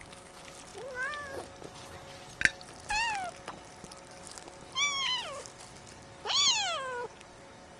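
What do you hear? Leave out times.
Domestic cats meowing repeatedly around their food.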